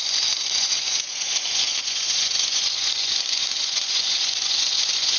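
Wig-wag flasher motor from a 1958 Cadillac ambulance, freshly rewound, running steadily with a whir. Its worm gear drives the cam that rocks the two contact arms back and forth.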